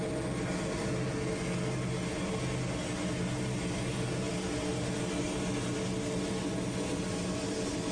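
A CN diesel-electric freight locomotive passing with its engine running under power, a steady low drone, then tank cars rolling past.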